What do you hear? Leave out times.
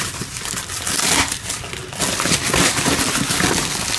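Bubble wrap crinkling and rustling as it is unwrapped by hand, in uneven spells.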